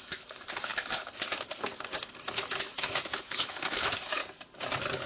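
A mailing envelope and its packaging being handled and opened close to the microphone: paper and plastic crinkling and rustling in rapid, irregular crackles.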